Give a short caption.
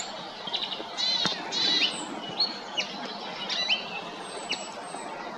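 Several songbirds, European greenfinches among them, calling and singing in short overlapping phrases.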